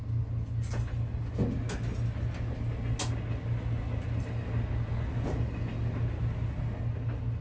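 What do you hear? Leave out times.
Steady low hum of a diesel railcar engine, heard from inside the cab.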